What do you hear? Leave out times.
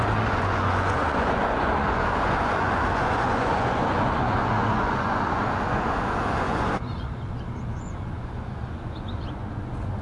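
Road traffic.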